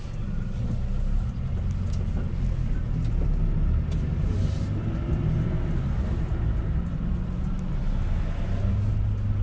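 Road noise heard from inside a moving taxi: a steady low rumble of engine and tyres, with a few faint ticks.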